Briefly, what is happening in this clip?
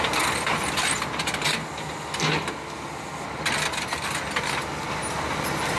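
Small tracked excavator's diesel engine running under work, with scattered knocks and clanks as it digs and moves on its tracks.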